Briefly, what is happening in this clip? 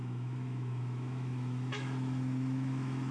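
Heavy diesel trucks loaded with sugarcane going by on a road.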